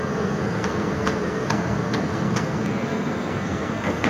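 Steady rumble of bakery machinery, from the dough-sheeter and the fired tandoor. Over it comes a run of light clicks about two a second in the first half, and a few more near the end.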